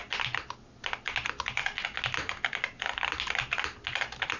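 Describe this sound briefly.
Fast continuous typing on an Owlab Mr. Suit gasket-mount TKL mechanical keyboard fitted with Lavender switches.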